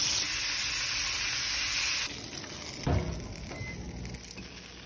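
Breaded haddock fillets frying in hot oil in a cast-iron skillet: a steady sizzle that stops about two seconds in. A single thump follows about a second later.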